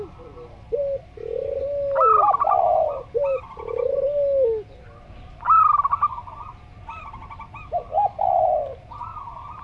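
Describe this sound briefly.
Several doves cooing over one another: spotted dove (tekukur), zebra dove (perkutut) and local collared dove (puter). There are low arched coos, quick falling runs of notes and higher trilled phrases.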